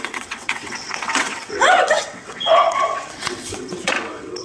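A cat meowing twice, about two and three seconds in, amid scratching and sharp clicks as it claws at a dangled iPod earphone cord.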